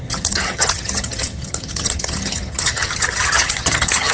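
Clear plastic sheeting around a diamond-painting canvas crinkling as it is handled and rolled up, in irregular crackles.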